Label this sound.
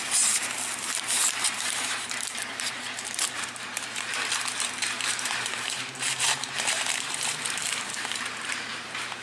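plastic bag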